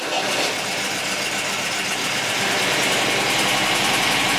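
An MGB's 1.8-litre B-series four-cylinder engine running steadily. The sound comes in abruptly about a third of half a second in. The engine is fed by a newly fitted SU electric fuel pump and takes it well.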